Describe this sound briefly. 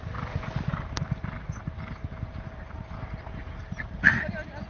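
Hoofbeats of two galloping racehorses on a sandy track, growing fainter as they gallop away.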